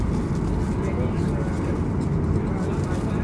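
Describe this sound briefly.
Boeing 737 passenger-cabin noise while taxiing: the engines run at idle with a steady low hum and airflow hiss.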